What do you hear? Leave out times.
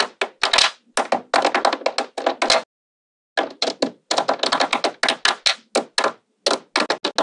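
Small magnetic balls clicking and snapping together as strips of them are pressed into a flat grid: quick runs of sharp clicks, broken by short silences between runs.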